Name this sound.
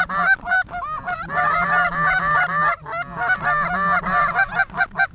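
goose call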